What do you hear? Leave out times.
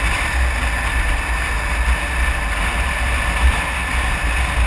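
A 2009 Kawasaki KLR 650 dual-sport's single-cylinder engine running steadily under way, mixed with heavy wind rumble on the microphone, swelling and easing a little with speed.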